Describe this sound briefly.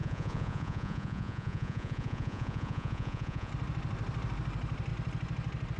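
Triumph Speed 400 single-cylinder engine running at low revs, an even, fast pulse that goes on steadily throughout.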